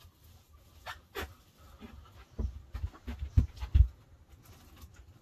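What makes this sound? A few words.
thump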